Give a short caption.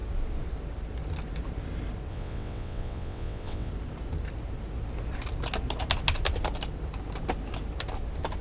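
Computer keyboard being typed on in several short bursts of key clicks, with pauses between them, over a steady low background hum.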